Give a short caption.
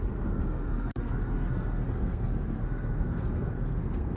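Steady cabin noise of an Airbus A380 at cruise: an even rush of airflow and engine drone, heaviest in the low range.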